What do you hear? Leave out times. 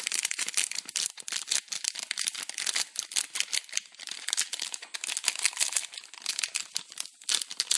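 A Moccona Mochaccino instant coffee sachet crinkling and rustling with dense crackles as it is shaken and squeezed to empty the powder into a mug.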